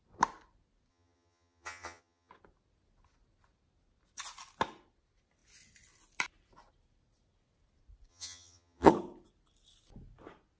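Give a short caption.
Small plastic slime containers and their lids being handled and opened: irregular crinkling and crackling with sharp plastic clicks and taps.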